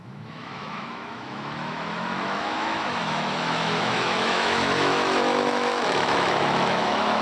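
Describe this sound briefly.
Two V8 muscle cars, a Chevrolet Camaro SS with a 396 and a Dodge Super Bee with a 440 Six Pack, both with three-speed automatics, racing down a drag strip at full throttle.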